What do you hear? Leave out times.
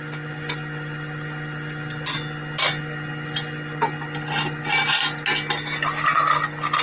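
Thin steel sheets clinking and scraping against each other as they are handled and set in place.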